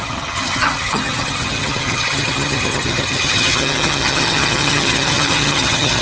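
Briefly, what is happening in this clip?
1959 Lincoln's 430 V8 catching and running on brake cleaner fed into the carburettor, because its weak fuel pump is not delivering fuel.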